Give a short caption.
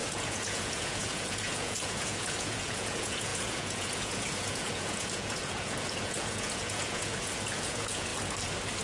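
Steady rain falling on leaves and wet concrete steps, many small drop hits over an even hiss.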